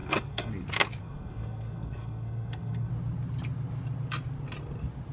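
A few scattered metal clicks and taps of hand tools working on an ATV's bolts, over a steady low hum.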